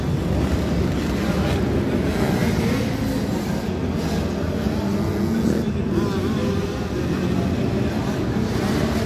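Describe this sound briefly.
Several dirt bike engines racing, revving up and down as the riders go through the jumps and corners.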